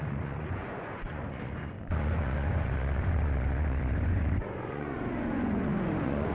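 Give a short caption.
Propeller-driven biplane engine droning steadily in flight, old film soundtrack.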